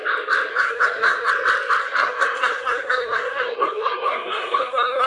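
O-gauge model train running on its track: a quick, even clatter of about six beats a second over a steady hum.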